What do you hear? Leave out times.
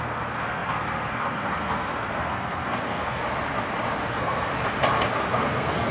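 Kyiv metro train of the E series (Ezh/Em type cars) passing on surface track.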